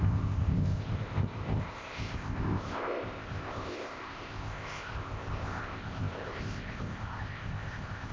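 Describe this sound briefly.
Jet engines of a Boeing 737-800 airliner rolling along the runway: a steady loud jet noise, with gusty wind rumbling on the microphone.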